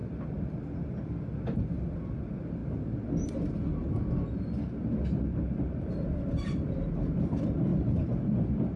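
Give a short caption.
Kintetsu limited express train running, heard from inside the passenger cabin: a steady low rumble with scattered clicks from the rails.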